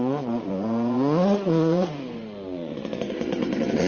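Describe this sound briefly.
Dirt bike engine revving, its pitch climbing and falling several times as it comes closer.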